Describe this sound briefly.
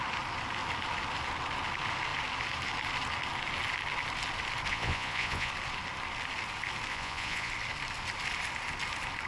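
Mountain bike tyres rolling over loose gravel.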